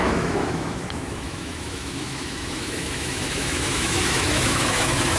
koeln, street after heavy rain - koeln, street gutters after heavy rain
recorded june 22nd, 2008, around 10 p. m.
project: "hasenbrot - a private sound diary"
Cologne, Germany